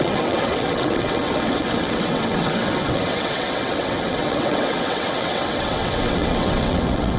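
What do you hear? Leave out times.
Ballistic missile's rocket motor at launch: a loud, steady rushing noise.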